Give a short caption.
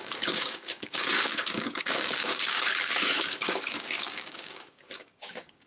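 Plastic wrapping crinkling and rustling as it is handled.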